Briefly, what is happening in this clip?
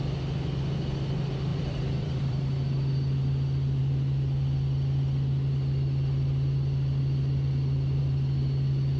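Helicopter in cruising flight heard from inside the cabin: a loud, steady drone with a strong low hum and a thin high whine above it.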